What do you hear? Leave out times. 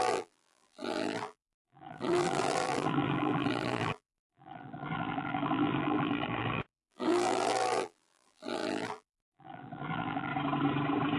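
A large animal roaring again and again: about eight separate roars, some long and some short, with clean silent breaks between them.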